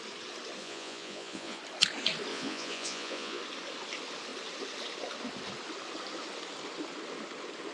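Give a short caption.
Mountain stream water running steadily over rocks.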